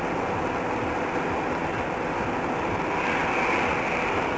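Steady rumble of a car driving along a highway, heard from inside the cabin through a dashcam microphone: tyre and engine noise at an even level.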